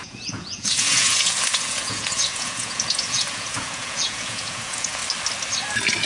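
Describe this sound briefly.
Wire-mesh skimmer scraping and clinking against an aluminium kadai as semolina laddoos fry in shallow oil with a light sizzle.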